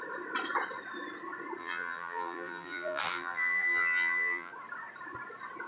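Konica Minolta Bizhub C250i colour laser multifunction printer running a print job, a steady mechanical whir with regular ticking as sheets feed through. A sharp click about two and a half seconds in, then a steady high tone for about a second.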